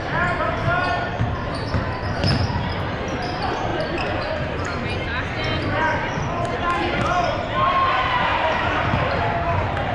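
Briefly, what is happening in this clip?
Basketball game in a gymnasium: a ball bouncing on the hardwood court amid the steady chatter of players and spectators, echoing in the large hall.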